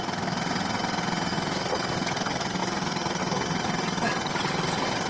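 Dinghy's engine idling steadily.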